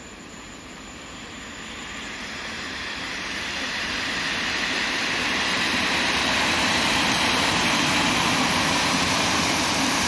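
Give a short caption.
PKP Intercity EP07 electric locomotive hauling passenger coaches past on the station track.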